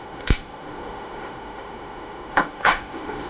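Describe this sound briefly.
Three sharp knocks or clicks over faint room noise with a faint steady tone.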